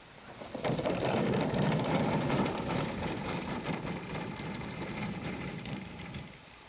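Cirrus glider rolling away over the grass at the start of its launch: a rushing, rattling rumble that comes in suddenly about half a second in, is loudest briefly, then fades and stops near the end.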